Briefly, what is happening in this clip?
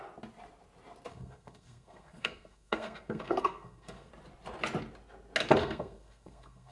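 Blue plastic old-work electrical box knocking and scraping against a wooden cabinet panel as it is fitted by hand into its cutout.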